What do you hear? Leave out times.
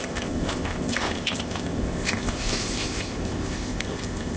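Close-miked chewing of a mouthful of food, with many short mouth clicks.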